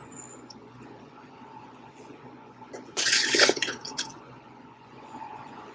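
Plastic measuring spoon scooping powdered chicken bouillon from its jar, with a short scrape and clink about two and a half seconds in over a faint steady hum.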